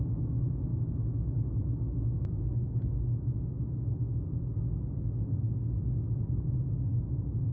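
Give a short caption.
Car driving on a paved road, heard from inside the cabin: a steady low rumble of engine and tyre noise.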